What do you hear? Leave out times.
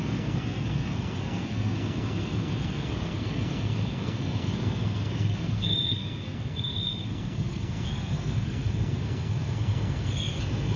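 Steady road-traffic noise of motor scooters and motorcycles running across a railway level crossing, a continuous low engine rumble.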